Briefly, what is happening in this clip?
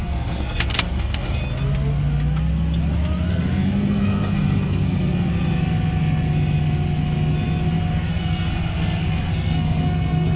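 John Deere tractor engine heard from inside the cab, pulling a seed drill.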